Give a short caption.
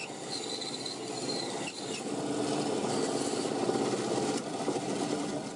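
Bandsaw running and cutting through a laminated plywood block, a steady rasping saw noise.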